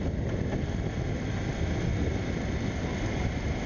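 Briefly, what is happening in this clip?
1985 Honda CBX 750P's inline-four engine running at cruising speed, under heavy wind and road rush.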